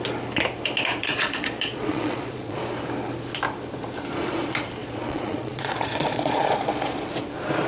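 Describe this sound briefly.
Metal ice cream scoop scraping and clicking against the inside of a plastic Ninja Creami pint as it digs out firm, freshly spun ice cream, with scoops dropped into a ceramic bowl. A steady low hum runs underneath.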